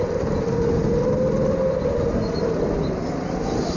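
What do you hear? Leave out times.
Go-kart running at speed, heard from on board, its drive note rising and falling as it goes through the corners.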